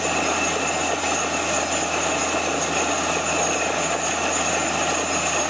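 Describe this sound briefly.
Truck-mounted borewell drilling rig running steadily as it drills, its engine and air compressor making a constant drone with a high whine on top, along with air and wet cuttings blowing out of the borehole.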